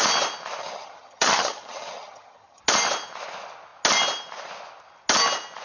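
Five pistol shots from a Baikal IJ-70 Makarov-pattern pistol, fired at a steady pace of about one every 1.2 seconds. Each shot has a sharp crack and then a ringing tail that fades over about a second.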